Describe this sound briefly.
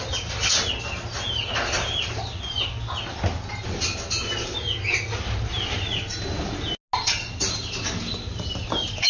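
A mixed group of pet parrots chattering, with many short chirps and clicking sounds.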